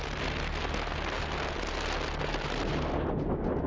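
Wind rushing over the microphone at sea, with a boat engine's steady low drone underneath. Near the end the hiss eases and short crackles come in.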